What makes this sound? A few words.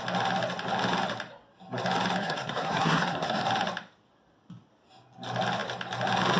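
sewing machine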